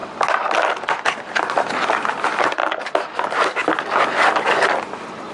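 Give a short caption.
Plastic packaging bag crinkling and crackling as a headset cable wrapped in it is handled and pulled from the box.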